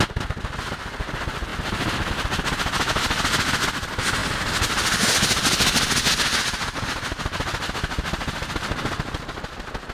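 Vocal imitation of an Apache attack helicopter, made by mouth into a microphone: a fast, continuous rotor chop. It starts suddenly about half a second in, grows louder to a peak in the middle and fades away toward the end.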